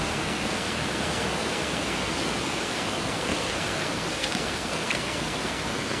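Steady, even background hiss with no clear source, broken by two faint ticks a little over halfway through.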